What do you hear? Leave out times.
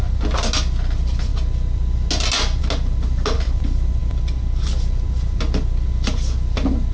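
A metal trading-card tin being opened and a card box lifted out and handled: a few separate knocks and scrapes of the tin and box.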